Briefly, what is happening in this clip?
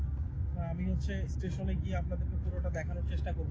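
Steady low rumble of a moving car heard from inside its cabin, with voices talking on and off over it.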